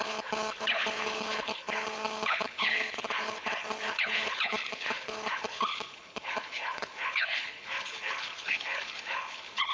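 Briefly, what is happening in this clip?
Young squirrel-dog pup barking and yipping in many short calls, coming in quick, irregular runs.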